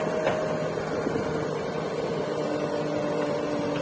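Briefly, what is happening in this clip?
Diesel engines of a Mahindra tractor and a JCB 3DX backhoe loader running steadily while the backhoe loads soil into the tractor's trolley.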